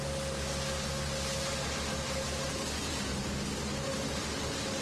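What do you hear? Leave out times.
Large tractor-driven straw blower running at full speed, its fan throwing chopped straw out through the discharge spout: a loud, steady rush of air and straw with a steady whine over a low drone.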